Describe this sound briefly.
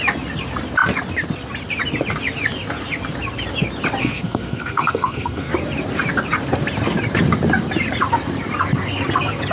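A flock of white broiler chickens making short, scattered clucks and calls, with a few sharp clicks, over a steady high hiss.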